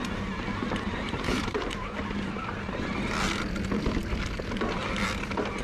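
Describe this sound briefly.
Electric mountain bike riding up a dirt trail: Bosch CX mid-drive motor giving a steady low hum under power.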